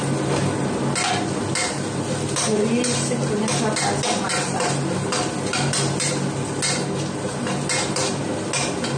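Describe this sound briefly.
Metal spatula scraping and knocking against a wok during stir-frying, over a steady sizzle of frying food.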